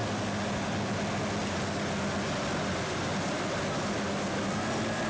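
Caterpillar 140K motor grader's diesel engine running steadily and loud under load, a continuous low hum, with the rough noise of its blade scraping and pushing gravel along the road.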